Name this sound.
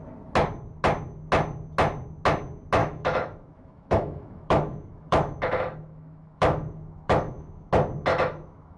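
hammer on anvil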